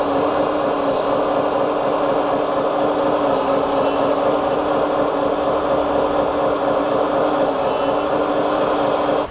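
RC hydraulic excavator's pump motor running with a steady whine while its bucket tips sand into a model tipper truck. It cuts off suddenly near the end, and four short sharp sounds follow about half a second apart.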